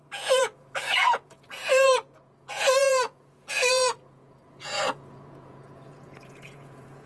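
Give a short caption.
A chicken squawking in distress, about six loud, harsh calls in quick succession, as a Burmese python seizes and coils around it. A sudden thump comes just before the first squawk.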